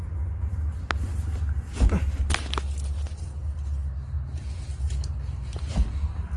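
Soft footsteps in sneakers on a carpeted floor, with scattered knocks and rustles from the hand-held camera, over a steady low rumble.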